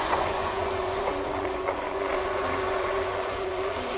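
Subaru BRZ's flat-four engine running at a fairly steady pitch, a droning note that steps slightly up and down, with a haze of wind and road noise on the outside-mounted camera as the car slides on loose wet gravel.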